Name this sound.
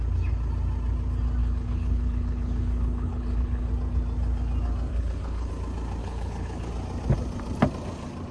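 car engine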